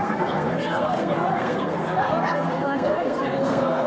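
Many people talking at once: steady, overlapping chatter of a gathering, with no single voice standing out.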